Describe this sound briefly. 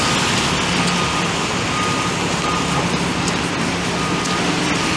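Traffic on a wet city street.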